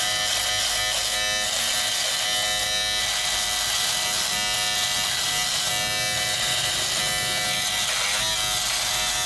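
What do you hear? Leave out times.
Philips Norelco MG9000 cordless all-in-one trimmer, fitted with the body-trimmer head and its skin guard removed, running steadily as it cuts facial stubble. Its buzzing hum dips briefly in pitch a few times.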